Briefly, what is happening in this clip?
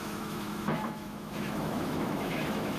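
Sawmill machinery running with a steady hum while a debarking tool scrapes a strip of bark off the log on the carriage where the blade will cut, to keep the sand and dirt in the bark from dulling the blade.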